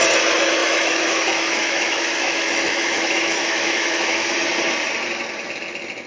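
Electric hand mixer running steadily with its beaters in cream cheese in a glass bowl, a constant whirring hum, fading out and stopping near the end.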